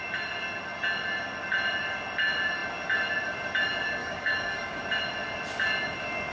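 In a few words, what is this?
freight train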